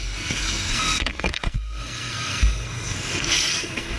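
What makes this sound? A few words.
train horn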